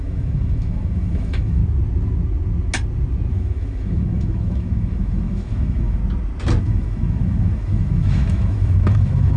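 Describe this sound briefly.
Boat engine idling with a steady low rumble, broken by a few short sharp knocks.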